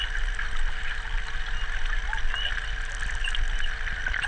Palūšė, Lithuania, study of inaudible
two hydrophones underwater and electromagnetic antenna Priezor in the air